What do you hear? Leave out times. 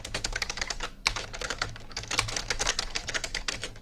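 Continuous typing on a Fujitsu OASYS 30AX word-processor keyboard with Gen 4 Fujitsu Leaf Spring switches: a dense stream of rattly key clacks.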